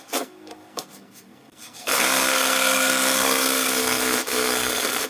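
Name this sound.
drill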